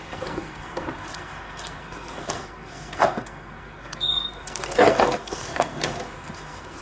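Green nitrile gloves being handled and pulled on: scattered light rustles and snaps, loudest about five seconds in. A short high beep sounds about four seconds in, and near the end a steady hum with a few held tones starts abruptly.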